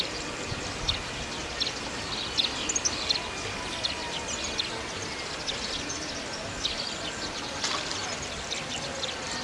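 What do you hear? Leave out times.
Outdoor ambience.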